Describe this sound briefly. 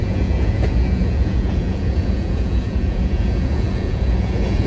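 Freight train of covered hopper cars rolling past: a steady low rumble of steel wheels on the rails, with a few faint clicks.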